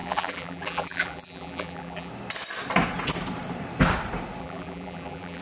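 Kitchen handling sounds around an open oven: light clinks and clatter over a steady hiss, with a dull thump about three and a half seconds in.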